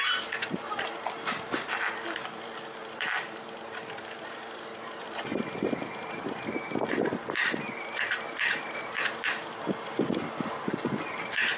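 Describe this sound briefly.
A kitchen knife tapping and clicking on a plastic cutting board as soft jackfruit flesh is sliced into strips, in quick irregular strokes.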